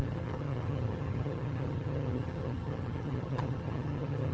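Steady low electrical hum of a running kitchen appliance, with one faint click about three and a half seconds in.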